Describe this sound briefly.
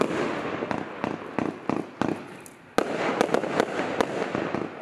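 Celtic Fireworks 'Stallion' fanned multi-shot firework cake firing.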